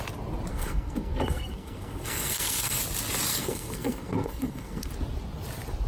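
An SUV's rear door latch clicks sharply as the door is pulled open about halfway through, with a few lighter clicks and handling sounds around it, over a steady low rumble of wind on the microphone.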